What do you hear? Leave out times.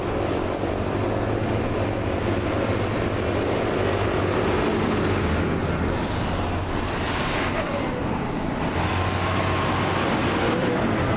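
Tractor diesel engines running as tractors drive along a road.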